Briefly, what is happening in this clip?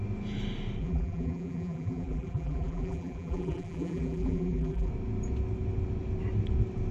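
Hong Kong MTR M-Train electric multiple unit standing at a station with a steady hum.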